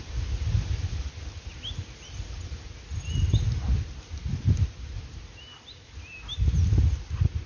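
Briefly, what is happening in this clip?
Small birds chirping again and again in short high calls.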